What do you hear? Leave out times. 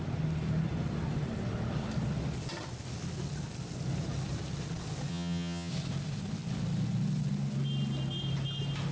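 String beans and green chillies sizzling in a hot steel wok, with a steady hiss and the occasional scrape of a metal spatula being stirred against the pan.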